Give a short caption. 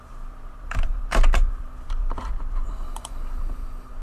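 Computer keyboard being typed on in short, irregular bursts: scattered key clicks with pauses between them.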